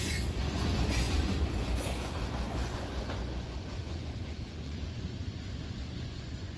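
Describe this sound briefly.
Freight train's rock hopper cars rolling over the rails.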